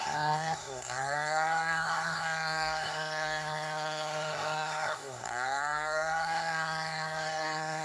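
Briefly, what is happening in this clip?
Stihl 070 chainsaw, a big single-cylinder two-stroke. It gives a string of short, uneven revs.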